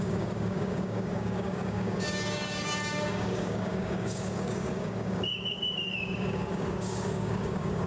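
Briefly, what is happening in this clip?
Steady low drone of a train's diesel engine running at a station platform.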